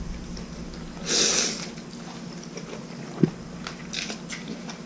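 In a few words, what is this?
eating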